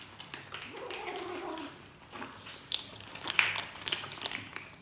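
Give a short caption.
Several young kittens crunching dry kibble from a plastic tray: a faint, irregular run of small crunches and clicks throughout.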